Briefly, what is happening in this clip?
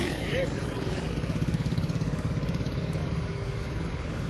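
Street traffic.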